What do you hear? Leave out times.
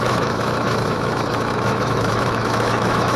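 KTM 1050 motorcycle's V-twin engine running at steady revs.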